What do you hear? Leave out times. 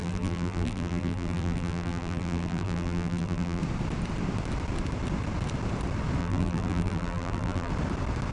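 Steady low road noise and engine drone inside the cabin of a moving car.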